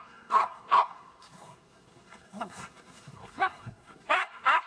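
Schipperkes barking in play: short, sharp barks, three in quick succession at the start, a couple of softer ones midway, then two more near the end.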